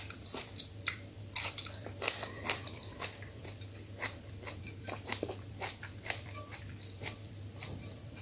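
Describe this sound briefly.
Close-up sounds of a person chewing food eaten by hand: many short, soft, wet clicks and crunches of the mouth, faint, with a low steady hum underneath.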